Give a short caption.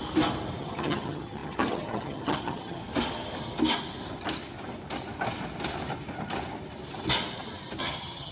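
Trevithick 1802 replica steam locomotive running slowly.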